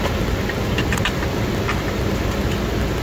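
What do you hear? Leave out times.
A small hand screwdriver turning screws into a GPU water block: a handful of light, irregular metallic clicks and ticks.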